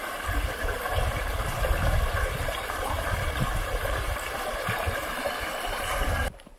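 Small moorland stream rushing over rocks as it spills out of a pool, a steady water noise with an irregular low rumble underneath from about half a second in. It stops abruptly about a second before the end.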